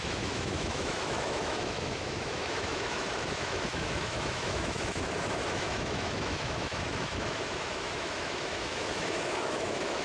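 Small ocean surf breaking and washing up the beach, swelling a few times, about one and a half, five and a half and nine and a half seconds in. Wind buffets the microphone with a low rumble underneath.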